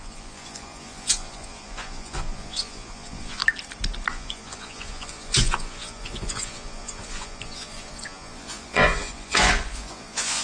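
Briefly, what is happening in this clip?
Close-up sounds of handling and shelling whole raw shrimp: scattered soft, wet clicks and crackles, with a handful of louder sharp knocks spread through.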